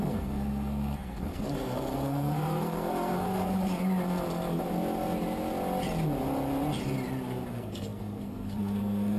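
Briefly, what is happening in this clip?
Renault Super 5 GT Turbo's turbocharged four-cylinder engine heard from inside the cabin, running steadily at low revs.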